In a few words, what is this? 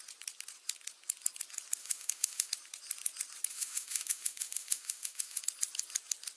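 knife whittling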